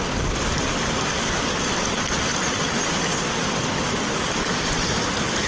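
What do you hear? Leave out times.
Steady rush of a shallow, rocky stream.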